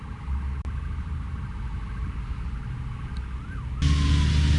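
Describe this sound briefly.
Distant emergency sirens wailing, faint rising and falling glides, over a low rumble.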